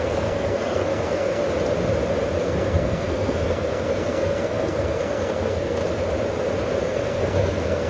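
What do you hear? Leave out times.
Steady rain falling on a corrugated metal roof and a wet tiled yard, an even, unbroken hiss that does not change.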